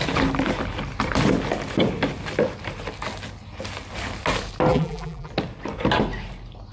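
Plastic shrink wrap crackling and rustling as it is cut and pulled off a cardboard box, with sharp knocks as the box is handled on a glass tabletop; two of the loudest knocks come about four and a half seconds in.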